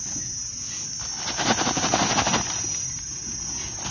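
Steady high-pitched drone of insects, with a stretch of rustling, handling noise about one and a half seconds in.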